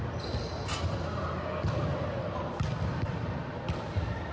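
A volleyball thudding against the hard floor of a sports hall about five times at uneven intervals, each thud ringing in the hall's echo, over faint background voices. A brief high squeak comes about half a second in.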